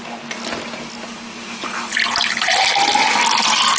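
Kitchen tap turned on about two seconds in, running water into a drinking glass, with a rising tone as the glass fills.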